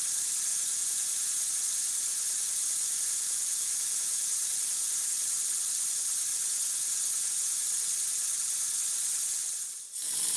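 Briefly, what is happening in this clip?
Stuart Double 10V twin-cylinder model steam engine running on compressed air, with a steady loud hiss of air. The slide valve, just cleaned and its slot widened, is blowing less but the valve timing is not yet adjusted.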